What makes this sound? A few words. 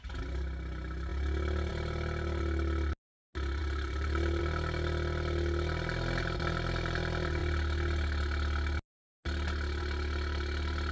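car engine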